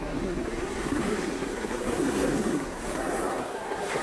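Ocean surf: a wave rushes in and swells to a peak a little past halfway, then the next one begins to build near the end.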